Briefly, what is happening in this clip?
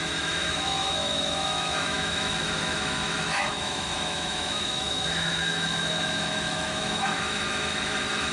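Enclosed CNC machining centres running in a machine shop: a steady mix of machine hums under a constant high whine.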